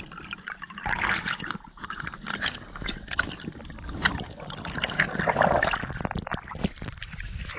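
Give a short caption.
Underwater sound of a speargun shot and a speared Spanish mackerel fighting on the line.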